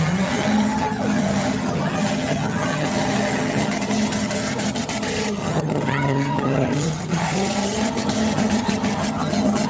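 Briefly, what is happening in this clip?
Several demolition derby cars' engines revving up and dropping back again and again, with repeated short crashes of cars hitting each other.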